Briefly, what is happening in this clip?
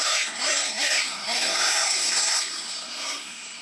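Nitro RC car's small glow-fuel two-stroke engine with an aluminum pipe, revving up and down in quick repeated blips as the car is driven.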